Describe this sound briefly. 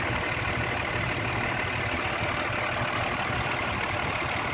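Pickup truck's turbo-diesel engine idling steadily with diesel clatter, just after its first start on fresh oil treated with a friction-reducing additive.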